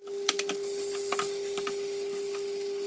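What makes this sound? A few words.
frying food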